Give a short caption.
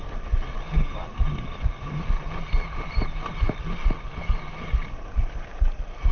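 Low knocking thumps from a small wooden fishing boat rocking on the sea, under a steady faint whine.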